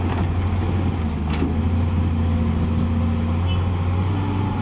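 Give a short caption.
Hyundai 480LC-9S excavator's diesel engine running steadily under load, with a steady higher hydraulic whine above it as the bucket works through broken rock.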